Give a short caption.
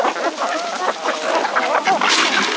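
A flock of domestic ducks quacking busily and without a break, with a mixed flock of chickens among them, excited at feeding time as grain is scattered.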